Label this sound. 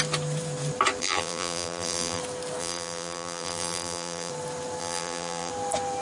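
metal parts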